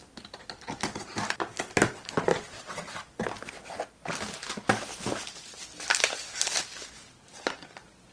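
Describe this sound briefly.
A taped cardboard shipping box being opened by hand: tape tearing and cardboard and plastic packing crinkling and rustling, with many sharp irregular crackles.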